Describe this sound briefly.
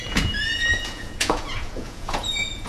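Footsteps on a hard floor and a door being worked.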